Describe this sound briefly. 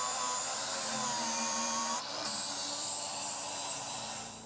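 Cordless angle grinder grinding the steel track frame of a compact track loader, beveling the edges of a cut-out, its whine wavering as the disc loads against the metal.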